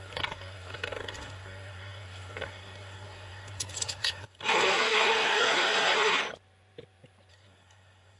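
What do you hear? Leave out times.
A boring head in a CNC mill spindle cuts steel to enlarge a drilled hole.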